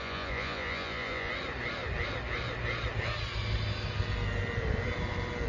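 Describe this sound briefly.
DeWalt DWP849X rotary buffer running with a double-sided wool compounding pad on boat gelcoat.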